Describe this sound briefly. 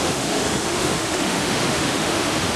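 Waterfall and fast, shallow river current rushing steadily, a strong current over shallow water.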